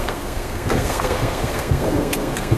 Concert Hall Silence Ambiance
A polite crowd making minute noises in an echoing concert hall. Made of multiple audio clips spliced together, in hopes that most transitions are seamless, and those that aren't can be easily edited. Taken with a black Sony IC recorder, at Boettcher Concert Hall with the Denver Young Artists Orchestra. God bless!
coughing, minimal, silence, background, concert-hall, ambiance, atmosphere, whispering, clear-throat, crowd